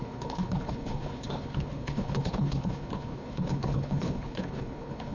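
Typing on a computer keyboard: a quick, irregular run of keystrokes starting about half a second in and stopping about four and a half seconds in.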